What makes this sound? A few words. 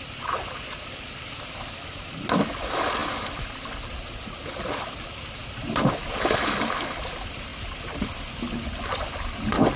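water splash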